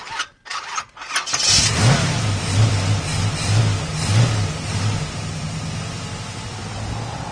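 A car engine cranked in several short bursts, catching about one and a half seconds in and revved a few times, then settling to a steady idle that slowly fades.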